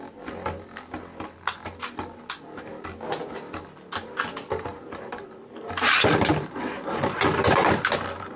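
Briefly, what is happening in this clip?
Beyblade Burst top spinning on a plastic stadium floor, a steady patter of small clicks as it scrapes and wobbles.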